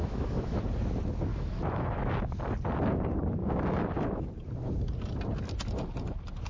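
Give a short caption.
Bass boat running at speed across a lake: wind buffeting the microphone over the rush of water past the hull.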